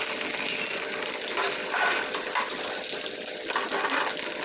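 Breaded fried egg sizzling and crackling in hot oil in a frying pan, with a few knocks and scrapes of a metal spatula against the pan.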